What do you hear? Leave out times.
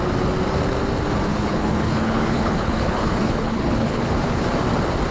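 Suzuki GSX-R 750 inline-four with an Akrapovic exhaust under way at speed, mixed with heavy wind rush.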